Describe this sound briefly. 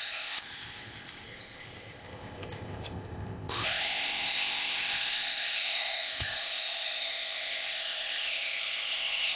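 Angle grinder with a thin cut-off disc cutting sheet steel: a steady motor whine under a loud hiss of the disc biting the metal, the pitch dropping under load and rising again as the cut eases.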